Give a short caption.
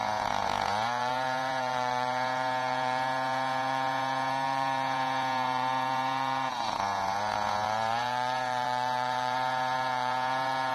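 Stihl two-stroke chainsaw running at full throttle while ripping a dry waru (sea hibiscus) log lengthwise with a blunt chain. The engine note holds steady.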